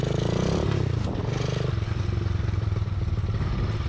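Small mini motorbike engine running under way, its pitch dropping about a second in and then holding steady.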